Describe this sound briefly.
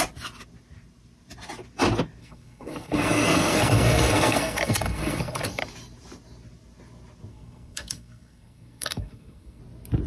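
Hands working on an RC buggy at a bench.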